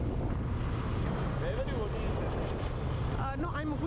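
Wind rushing over the microphone of a moving motorbike, with the bike's engine running steadily underneath. Voices break through the noise briefly near the middle and again near the end.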